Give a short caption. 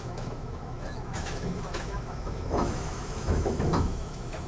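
Randen tram running on the rails and slowing.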